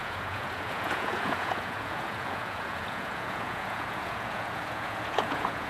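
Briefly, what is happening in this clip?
Steady rush of running water.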